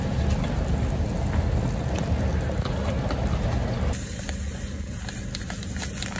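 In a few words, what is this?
ladle stirring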